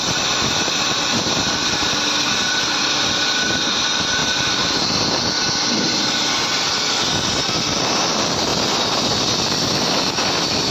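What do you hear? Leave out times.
Woodtech HB-600R band saw running while its blade cuts a curve through a thick softwood block: a steady, loud whir of blade and motor with a faint high whine.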